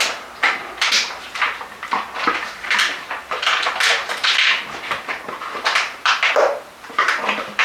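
Spatula scraping ground food out of a plastic food-processor bowl into a stainless steel mixing bowl: an irregular run of short scrapes and soft taps, the loudest about six and a half seconds in.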